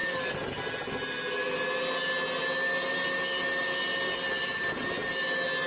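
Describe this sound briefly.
KitchenAid stand mixer's motor whining steadily as it whips a thick protein fluff in a steel bowl. Its pitch sags briefly a couple of times.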